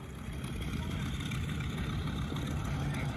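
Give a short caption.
Piston-engined WWII fighters flying past, their liquid-cooled V-12 engines and propellers droning steadily.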